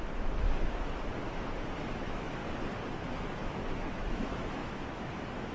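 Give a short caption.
Loud, steady rushing of a fast, muddy river flowing under a footbridge.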